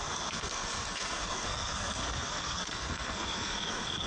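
Steady rush of creek water around a wader, with a few faint clicks. From about three and a half seconds in, an insect starts chirping in an even, high-pitched pulse, about three chirps a second.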